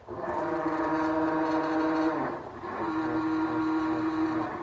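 Stepper motors of a Sherline CNC chucker lathe whining steadily as the machine makes axis moves after cycle start, in two stretches with a short break about two and a half seconds in.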